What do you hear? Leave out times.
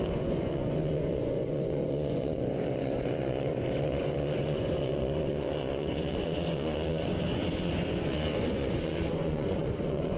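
Honda CRF120 pit bike's single-cylinder four-stroke engine running hard around a flat-track oval.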